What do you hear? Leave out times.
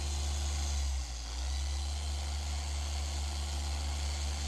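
Electric orbital polisher running with a foam pad on car paint: a steady motor hum whose pitch dips and recovers a few times.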